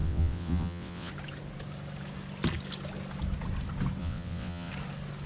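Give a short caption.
Water lapping against the hull of a half-sunken fibreglass sailboat, with a few short knocks and bumps and wind buffeting the microphone, over a steady low hum.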